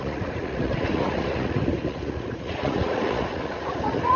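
Small waves breaking and washing up a pebbly shore, with wind buffeting the microphone. A short rising high sound comes near the end.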